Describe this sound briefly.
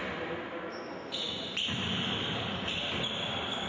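Basketball game noise in an echoing gym: a ball bouncing on the court over a steady noisy background.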